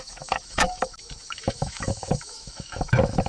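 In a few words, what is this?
underwater camera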